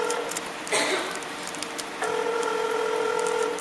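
Ringback tone of an outgoing phone call placed through a Ford SYNC in-car system, heard while the call waits to be answered. One ring ends just after the start, and after a pause of almost two seconds a second ring sounds for about a second and a half. A short noise comes about a second in.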